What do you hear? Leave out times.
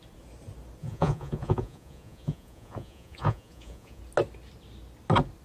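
A spoon clinking and scraping against metal camping bowls as food is served.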